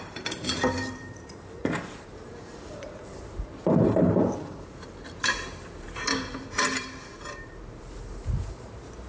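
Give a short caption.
Tools clinking and clanking against the metal parts of a Peugeot 205 GTI rear beam axle as it is dismantled: a run of sharp metallic strikes, some of them ringing.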